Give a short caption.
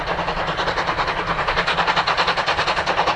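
Great Western 57xx pannier tank steam locomotive working a goods train of hopper wagons past, its exhaust and wagon noise mixed into a loud, steady rushing noise.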